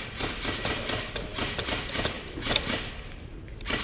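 Airsoft electric rifles firing single shots, a rapid irregular string of sharp cracks at about three a second.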